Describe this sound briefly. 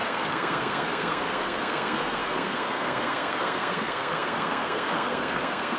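River water flowing steadily over stones in a shallow riffle, an even, unbroken rushing sound.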